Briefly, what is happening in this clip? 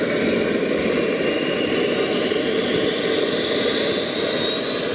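Small model jet turbine running with a rushing noise and a high whine that rises slowly in pitch as the turbine spools up.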